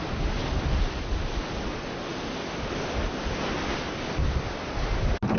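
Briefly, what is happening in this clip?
Rough sea surf breaking on rocks and a harbour wall, with wind buffeting the microphone in a steady low rumble.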